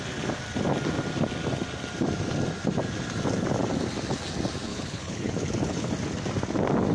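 Wind buffeting the microphone from a moving vehicle, over engine and road noise, growing louder near the end.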